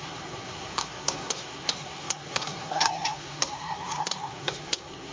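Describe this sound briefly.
Metal spoon and fork clicking and scraping against a plate of noodles, in irregular clinks throughout.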